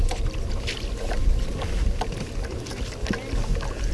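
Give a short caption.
Wind buffeting the microphone on a small fishing boat, with water slapping against the hull and scattered short knocks.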